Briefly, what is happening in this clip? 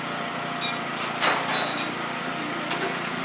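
Belt-driven rotating drum of a grain-puffing roaster running steadily over its gas burner.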